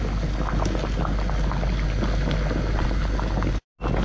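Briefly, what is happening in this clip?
Water at a rolling boil in a stainless steel pot with whole oysters in their shells, a steady bubbling with small scattered pops.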